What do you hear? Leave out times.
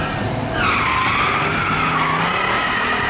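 Drag-racing muscle car engine running.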